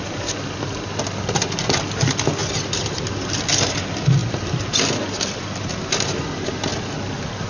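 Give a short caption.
Thin bamboo-skin strips being woven by hand in a two-over-two twill on a wooden board: irregular light clicks, ticks and scratchy rustles as strips are slid and threaded over and under one another, with a few sharper clicks scattered through.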